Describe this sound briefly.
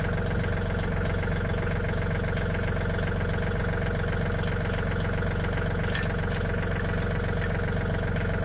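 John Deere 3320 compact tractor's diesel engine idling steadily.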